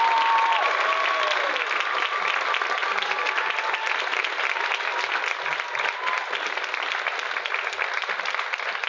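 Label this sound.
audience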